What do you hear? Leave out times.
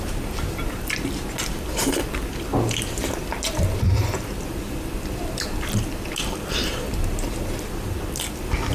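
Close-up eating sounds of a man chewing mouthfuls of mutton curry and rice, with irregular wet clicks and smacks from his mouth.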